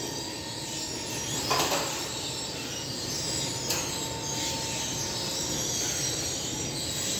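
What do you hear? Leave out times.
Steady machine noise from a bakery's flatbread conveyor oven and its extraction hood, with a few sharp metal clanks and knocks spread through and a faint high squeal now and then.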